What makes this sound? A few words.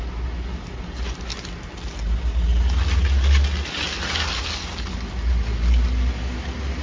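plastic bag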